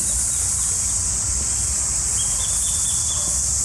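Steady, high-pitched chorus of insects, with a low rumble underneath and a brief thin tone a little past halfway.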